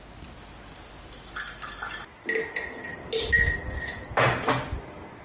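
Garlic water being strained, trickling faintly through a metal mesh strainer into a glass jar. It is followed by several clinks and knocks of metal and glass as the strainer and jar are handled, some leaving a short glassy ring.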